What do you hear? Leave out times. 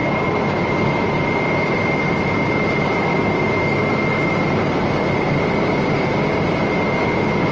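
Industrial continuous conveyor-belt fryer running: a steady mechanical noise with a constant high whine over it.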